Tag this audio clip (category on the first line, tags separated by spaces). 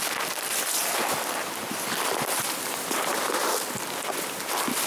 Soundscapes > Nature
dirt field-recording nature walking ambiance walk steps footsteps